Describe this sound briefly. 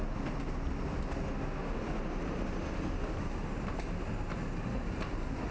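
Steady loud rumbling noise, with a few faint footsteps on the stone stairs now and then.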